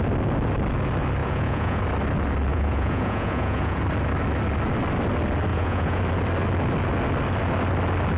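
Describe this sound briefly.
Honda Integra Type R driving, heard from a camera mounted on the outside of the car body: a steady mix of low engine hum with road and air noise, with no sharp events.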